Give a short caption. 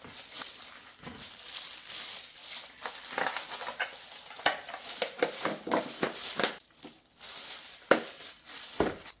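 Plastic food packaging and wrap crinkling and rustling as gloved hands handle it, with sharp clacks of plastic storage containers and lids being set down and fitted, in irregular bunches.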